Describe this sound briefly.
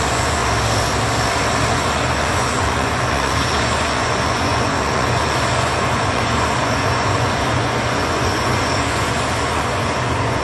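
Four-blade C-130 Hercules transport's Allison T56 turboprop engines running steadily at ground idle: a constant low drone under a high turbine whine.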